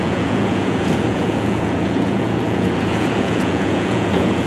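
Combat Boat 90's diesel engines running steadily at the shore: a low, even engine drone under a constant rushing wash of noise.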